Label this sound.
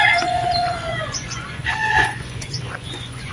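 chicken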